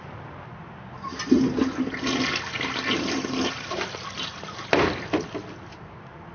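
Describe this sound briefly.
A sharp knock as a door shuts.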